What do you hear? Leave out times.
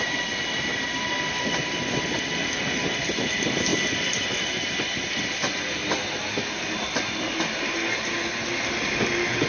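Class 331 electric multiple unit pulling slowly out of the platform, its wheels clicking over rail joints and points.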